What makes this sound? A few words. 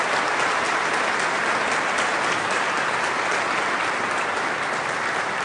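applause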